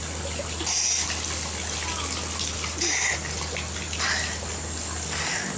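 Pool water splashing under a young synchronised swimmer's arm movements: two sharp splashes about two seconds apart, with softer splashing and trickling between.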